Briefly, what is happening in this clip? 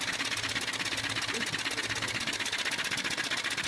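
Homemade six-cylinder compressed-air engine with pushrod-operated intake and exhaust valves, running with a rapid, even mechanical beat.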